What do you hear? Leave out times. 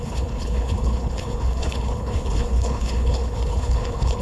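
Mountain bike tyre rolling along the wet mesh matting of a floating bridge: a faint wash of water with small scattered ticks and rattles over a steady low rumble and a faint steady hum.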